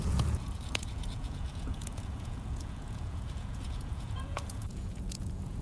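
Wooden pestle thudding rhythmically into a bamboo-tube mortar, stopping under half a second in; then a quieter stretch of scattered sharp clicks and crackles from a wood campfire.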